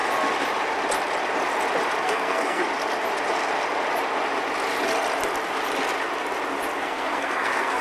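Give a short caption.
CN EMD GP-series ('Geep') diesel locomotives rolling slowly past, making a steady noise of wheels and running gear on the rails with a few light clicks.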